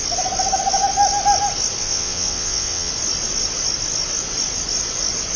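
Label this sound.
screech owl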